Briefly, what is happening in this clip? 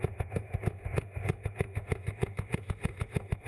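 A motor heard through the water, running steadily with a rapid, even pulsing.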